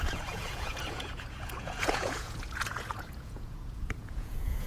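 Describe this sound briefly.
Baitcasting reel cranking in a hooked largemouth bass, with water splashing as the fish thrashes at the surface and is lifted out of the water. A steady low rumble sits underneath.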